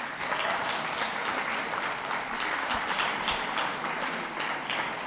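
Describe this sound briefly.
Audience applauding.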